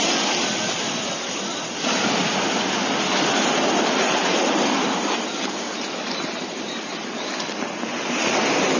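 Sea surf washing up on the beach, a steady hiss that swells and fades as waves come in, loudest near the start, about halfway through and near the end.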